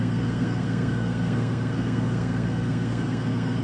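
A steady low hum that does not change, with no other sound in it.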